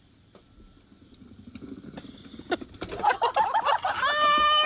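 A plastic ride-on tricycle's wheels rolling over brick paving, with a low noise that grows, then a high-pitched voice crying out, ending in one held scream for about a second near the end.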